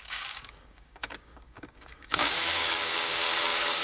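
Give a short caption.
Cordless electric ratchet with a 10 mm socket backing out a dash bolt.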